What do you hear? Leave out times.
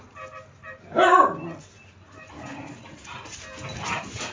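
Street dogs at play.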